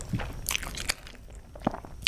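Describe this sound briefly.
A person chewing and biting food close to the microphone.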